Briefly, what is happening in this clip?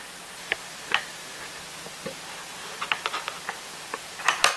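Irregular sharp clicks and ticks.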